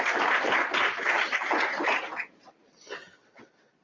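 Audience applauding: dense clapping that dies away about two and a half seconds in, followed by a few last single claps.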